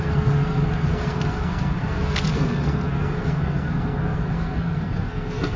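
Rainy city street ambience: a steady low traffic rumble with a constant hum. Two short sharp sounds cut through it, about two and a half and five and a half seconds in.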